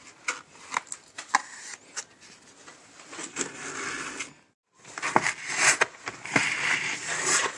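A mesh drywall patch being rubbed and scraped flat against the wall by hand and tool: a quiet run of scratching with a few sharp clicks, then denser, louder scraping after the sound cuts out for a moment about five seconds in.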